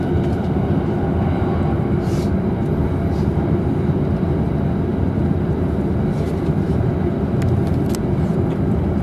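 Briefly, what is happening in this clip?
Inside a JR East Tokaido Line double-decker Green car running at speed: a steady, even rumble of the train on the rails.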